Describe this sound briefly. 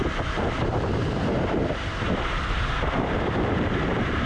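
Wolf Warrior dual-motor electric scooter riding at speed: a steady electric motor whine, its pitch sagging a little and recovering, under heavy wind rush on the microphone.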